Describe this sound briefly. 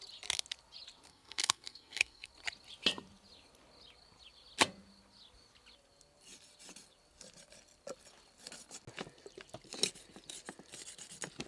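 A carp being cleaned with kitchen shears and a knife: scattered crisp snips and cuts.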